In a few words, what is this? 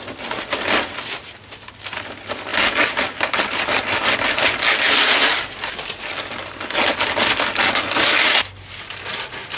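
palm fronds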